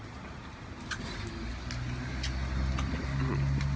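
A motor vehicle engine running steadily with a low hum, growing louder about one and a half seconds in and then holding. Scattered small clicks of someone eating a mango sit on top.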